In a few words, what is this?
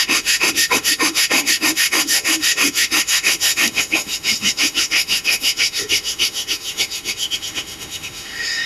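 crayon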